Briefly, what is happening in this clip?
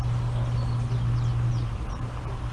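Pond-side outdoor ambience.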